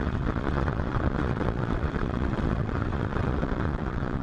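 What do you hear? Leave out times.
Bass boat running at speed under outboard power: a steady, loud rush of wind on the microphone mixed with the outboard motor and water rushing past the hull.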